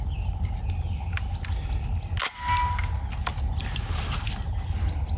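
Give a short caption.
A series of sharp metallic clicks and knocks as a five-shot semi-automatic shotgun is handled at its receiver.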